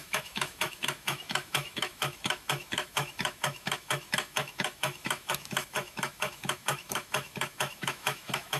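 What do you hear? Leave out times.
Early Carette hot-air (Stirling) engine running on its spirit lamp.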